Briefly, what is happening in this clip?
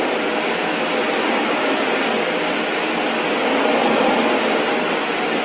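Dyson DC40 Animal upright vacuum cleaner running steadily on a hard floor.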